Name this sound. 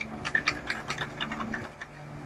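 plastic packaging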